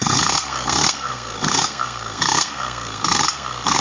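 Piaggio Zip SP's two-stroke engine, fitted with a Malossi 172 cc kit, a 35 mm Keihin PWK carburettor and a PM59 expansion-chamber exhaust, revved in six quick throttle blips about one every 0.75 s. Each blip rises and falls back to idle. The engine is still warming up from cold.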